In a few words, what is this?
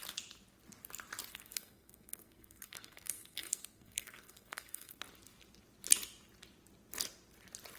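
slime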